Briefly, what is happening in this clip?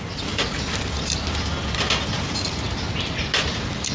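Chicken leg quarters grilling on a wire rack over charcoal, with a handful of sharp clicks and pops as the pieces are turned.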